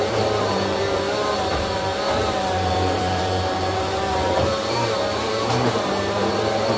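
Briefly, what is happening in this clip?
Upright vacuum cleaner running on carpet, its motor tone wavering up and down as it is pushed back and forth, with a few faint clicks.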